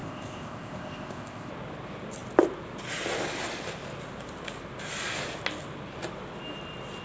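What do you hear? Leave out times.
Solid white mothball cakes being crushed.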